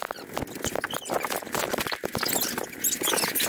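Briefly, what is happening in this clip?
Wooden toy train track and small toy trains clicking and clattering as they are handled and pushed on a hardwood floor, in irregular small knocks.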